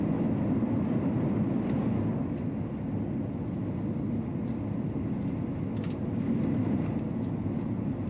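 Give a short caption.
Cabin noise of a Shinkansen 200 series train running at high speed: a loud, steady rumble of wheels on rail and air rushing past the body, with a faint steady whine above it.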